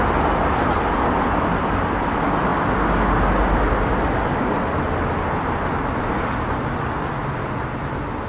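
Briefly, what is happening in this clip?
Road traffic.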